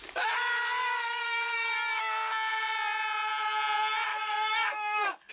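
A long, loud, held scream from a man's voice, one steady high pitch lasting about five seconds. It starts about half a second in and cuts off near the end.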